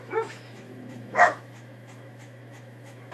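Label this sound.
dog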